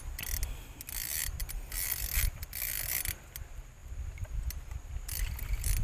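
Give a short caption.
Fishing reel ratcheting and buzzing in several short bursts while a fish pulls on the bent rod, with a low rumble underneath.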